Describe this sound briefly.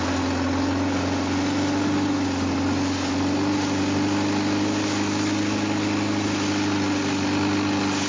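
Longtail boat engine running steadily under way.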